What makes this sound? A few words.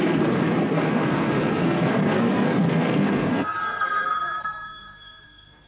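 telephone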